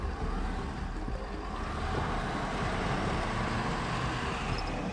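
Ford F-350 Super Duty's diesel V8 working under load as the truck crawls up a steep rock ledge. A rushing noise swells in the middle over the steady engine drone.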